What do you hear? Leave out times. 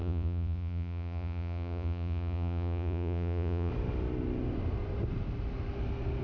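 BMW R1200GS Adventure's boxer-twin engine running through a Dominator aftermarket exhaust with the dB killer removed, while the bike is ridden.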